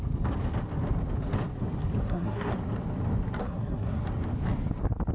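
Heavy wind buffeting the microphone of a camera riding the front of a moving steel roller coaster, over the low rumble of the train on its track, with a few brief knocks.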